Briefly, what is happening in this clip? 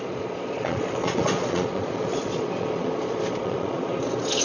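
Utensil clinks against a kadai.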